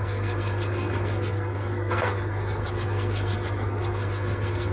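Hands rubbing salt into a raw leg of lamb, a faint soft rubbing, with one light tap about two seconds in, over a steady low hum.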